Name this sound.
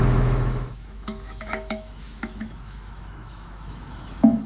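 tractor engine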